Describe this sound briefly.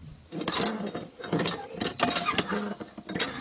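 A cow mooing.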